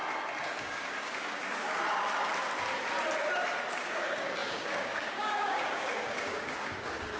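Spectators and coaches clapping and calling out, applauding a judo win.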